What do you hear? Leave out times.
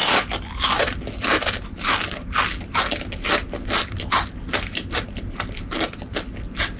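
Close-miked eating sounds: crisp fried pani puri shells crunching and crackling as they are bitten, chewed and cracked open by hand. There are three louder bouts of crunching.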